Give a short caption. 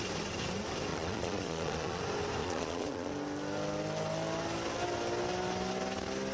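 Porsche 911 GT3 RS's naturally aspirated flat-six engine heard from inside the cabin at full throttle on track.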